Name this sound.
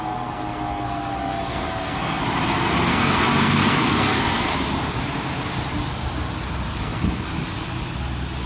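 fire truck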